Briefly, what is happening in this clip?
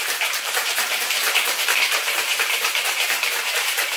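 Ice cubes rattling rapidly and steadily inside a copper cocktail shaker being shaken hard, with a spring coil in with the ice to whip the egg-white mix into foam.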